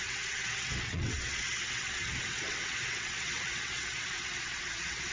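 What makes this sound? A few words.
hiss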